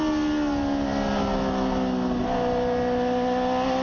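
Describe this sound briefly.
Race car engine at full race speed, heard from inside the cockpit. Its pitch climbs steadily.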